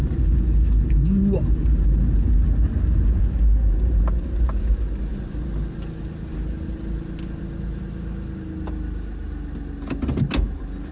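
A car heard from inside the cabin, its engine and tyres giving a low rumble as it rolls slowly across a car park, then settling to a quieter idle about halfway through once it stops. A single sharp click near the end.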